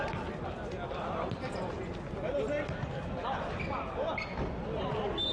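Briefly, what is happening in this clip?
A football kicked on a hard court: several sharp thuds.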